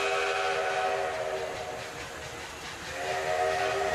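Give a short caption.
Steam locomotive chime whistle, Southern Railway 2-8-0 #154, sounding several notes at once in the grade-crossing signal: two long blasts, a short one.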